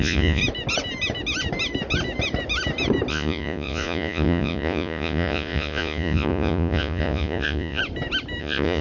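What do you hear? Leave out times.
New Year fireworks going off.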